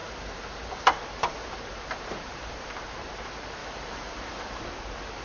from/behind window, Mladinska, Maribor, Slovenia - raindrops onto porcelain cups, plates, shelf ...